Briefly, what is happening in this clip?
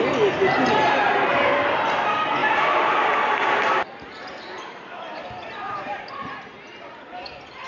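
Game sound in a basketball gym: a basketball bouncing on the hardwood floor, with short clicks of play, crowd noise and voices echoing in the hall.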